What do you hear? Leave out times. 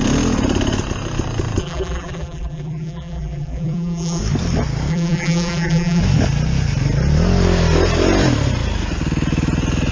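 Enduro dirt-bike engine working up a steep rocky climb, its revs rising and falling with the throttle.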